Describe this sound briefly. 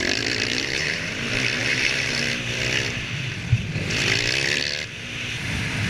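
Motocross bike engine ridden hard on a dirt track, revving up and down repeatedly through the throttle and gear changes, heard from a helmet-mounted camera with wind noise over the microphone.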